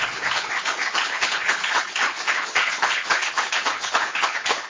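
Audience applauding, with many hands clapping in a dense, even patter.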